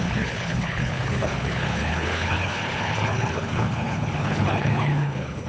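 Engine of a modified Nissan Patrol trial 4x4 running at low revs under load as it crawls up a steep muddy slope, its low note rising and falling as the throttle is worked. The sound dips briefly near the end.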